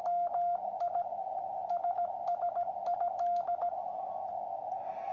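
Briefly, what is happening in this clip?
Morse code received on the 80 m QCX transceiver: a single tone near 700 Hz keyed in dots and dashes over the hiss of the narrow CW filter, with scattered static crackles. The distant station is sending "RR" and that he missed the last word.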